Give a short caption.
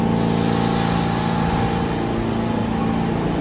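New York City subway train running through the station.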